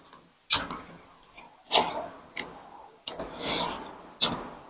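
Forks and spoons clicking against a serving tray and bowl as noodles are eaten: short sharp clicks, roughly one a second, with a brief hiss about three and a half seconds in.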